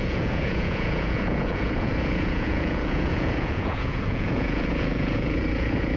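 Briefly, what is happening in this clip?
Trail motorcycle engine running as the bike is ridden.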